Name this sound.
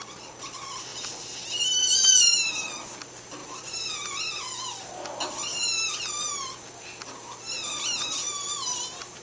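macaw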